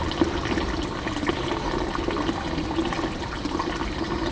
Rue Saint-Mary, Orcet, France - Fontaine devant l'église
20 September 2010